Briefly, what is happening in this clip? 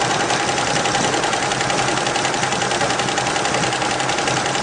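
Richpeace roll-to-roll multi-head embroidery machine stitching at speed: a rapid, even clatter of the needles with a steady whine.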